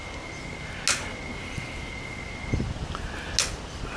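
Hoof nippers snipping through a Texas Longhorn cow's hoof wall as the toe is trimmed: two sharp snaps about two and a half seconds apart.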